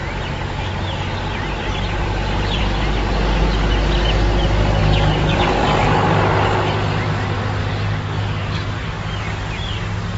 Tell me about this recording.
Birds singing, Wind, In the Square, Zoom H2n MS+XY